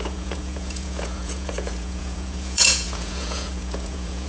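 Motorcycle drive chain being fed by hand through the chain guide: faint light clinks of the links, then one sharp double clink about three seconds in.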